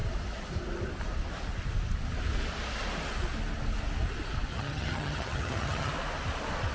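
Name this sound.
waves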